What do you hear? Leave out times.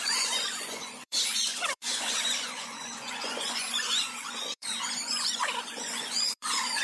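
Athletic shoes squeaking on a gym floor: many short squeaks scattered throughout, over gym background chatter and a faint steady hum. The sound cuts out briefly several times.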